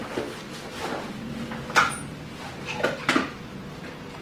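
A few short, sharp scrapes and clicks about two and three seconds in, against a quiet room: a dog pawing a sandpaper-covered wooden scratch board, with a training clicker marking the scratch.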